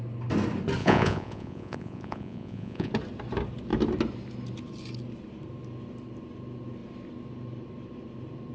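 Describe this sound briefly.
Dasani vending machine humming steadily.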